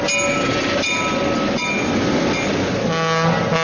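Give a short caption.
EMD FP7 diesel locomotive's air horn blowing for a grade crossing.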